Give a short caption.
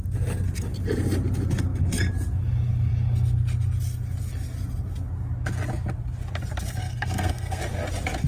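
A Jetboil cooking cup and a dehydrated-meal pouch being handled: scrapes, light clinks and crinkling.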